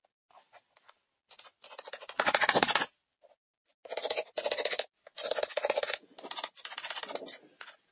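Dry wood scraping and rubbing, as logs and branches are shifted against each other. It comes in three rasping bursts of about a second each, starting about one and a half seconds in.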